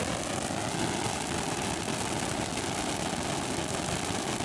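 Ground fountain firework (anar) spraying sparks: a steady, loud rushing hiss with dense fine crackling throughout.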